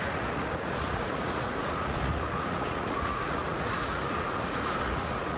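Steady rumbling mechanical noise, with a short run of ratchet clicks about halfway through as a socket ratchet is worked on an engine-block bolt.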